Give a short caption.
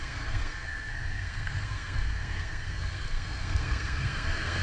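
Motorcycle running along at low speed: a steady low engine rumble mixed with wind on the microphone.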